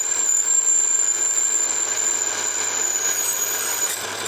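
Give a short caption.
Mini lathe running with its spindle turning while a twist drill in the tailstock bores out a gear held in the chuck.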